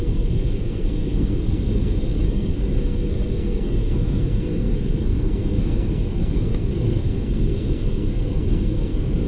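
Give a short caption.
Steady, loud cabin rumble inside a Boeing 777 descending on final approach, with a faint high whine above it.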